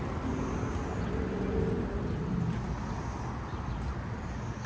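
Steady low rumble of road traffic passing, with a sharp click near the end.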